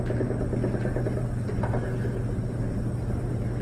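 A wooden spinning wheel turning as wool is spun, giving a faint, steady low hum and soft whir.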